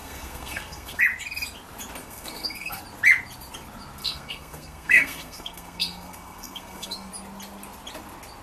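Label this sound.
finch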